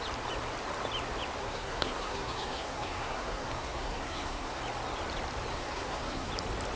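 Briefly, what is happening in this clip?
Steady outdoor background hiss at a bald eagle's snowy nest, with scattered small ticks.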